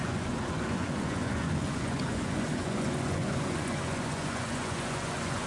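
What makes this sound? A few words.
thunderstorm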